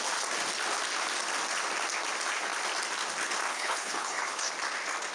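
An audience applauding: a dense, steady round of clapping that eases off slightly near the end.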